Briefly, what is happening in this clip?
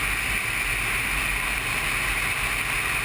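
Sport motorcycle cruising at a steady highway speed: wind rushing over the microphone with the engine running steadily beneath it, no change in pace.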